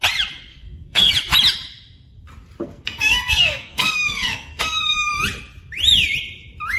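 Parakeet calling: a string of about nine short whistled calls, roughly one a second, many sweeping down or rising and falling in pitch.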